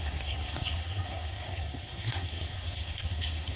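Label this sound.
wading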